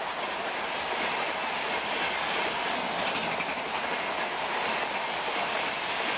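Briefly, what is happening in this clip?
An Indian Railways train passing at high speed.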